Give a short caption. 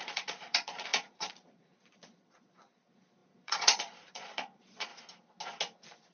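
Handling noise from fitting a Shopsmith quill handle, played back sped up: a plastic bag crinkling and many short clicks and clinks of small metal parts being unpacked, set down and fitted to the headstock.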